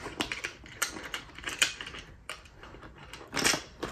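Irregular clicks and crinkling of a diamond-painting tool-kit pouch being handled, with a louder cluster near the end.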